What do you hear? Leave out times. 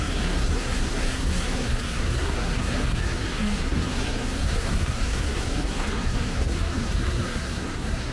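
Traffic on a rain-wet city street: cars passing with their tyres hissing on the wet road over a steady low rumble.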